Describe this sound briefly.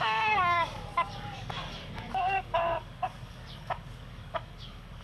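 Roosters calling.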